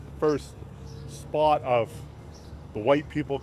Fort Calgary, Ave SE, Calgary, AB, Canada - Fort Calgary
Through telling and sharing stories about the East Village, the project gives space to experiences and histories that are not adequately recognized.